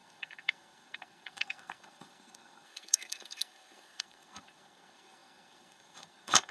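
An 1880s Lockwood mortise lock being fitted into a wooden mortise: scattered light metallic clicks and clinks from the lock case and its faceplate. There is a knock at the very start, and one sharp, louder knock near the end as the lock seats in the wood.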